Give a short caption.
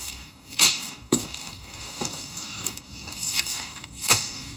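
Close-range rustling and crunching from handling right beside the microphone, broken by about five sharp clicks.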